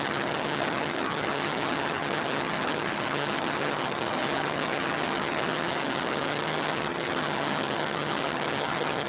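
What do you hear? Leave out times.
Water cascading over boulders in a small rocky waterfall: a steady, unbroken rush of white water.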